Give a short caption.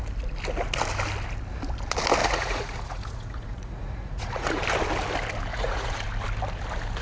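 A small hooked tarpon splashing and thrashing at the water's surface while being played on rod and reel, the splashes coming in several separate bursts.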